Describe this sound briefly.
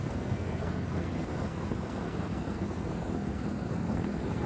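Wind buffeting the microphone and motorbike engines running during a ride, a steady noise.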